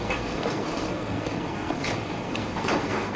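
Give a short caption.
A metal cooking utensil irregularly knocking and scraping against a pan as a chilli and curry sauce is stirred, over a steady kitchen background noise.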